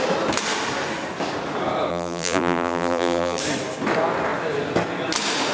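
Foosball table in play: a few sharp clacks of the ball and rods, over steady chatter from onlookers.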